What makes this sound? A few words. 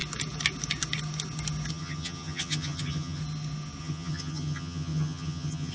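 bolts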